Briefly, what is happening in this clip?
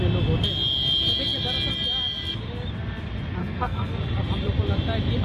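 Street traffic noise with a vehicle horn sounding two long, high, steady tones.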